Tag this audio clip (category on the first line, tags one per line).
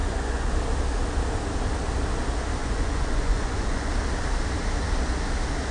Soundscapes > Nature
field-recording
alice-holt-forest
meadow
soundscape
nature
natural-soundscape
phenological-recording
raspberry-pi